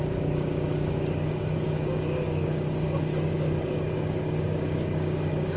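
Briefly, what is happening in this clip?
Boat engine running steadily at low speed, an even hum with a fixed pitch.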